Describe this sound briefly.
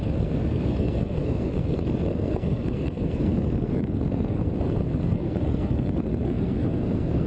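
Motorcycle cruising at steady speed on the open road: constant wind rush over the mounted camera's microphone with the engine running underneath, loud and even throughout.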